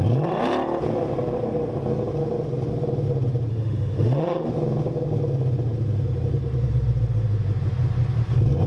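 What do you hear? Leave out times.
Ford Mustang GT's 5.0 Coyote V8 starting up.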